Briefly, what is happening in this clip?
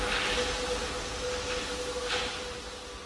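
RATP MF67 metro train pulling out of an underground station and running off into the tunnel.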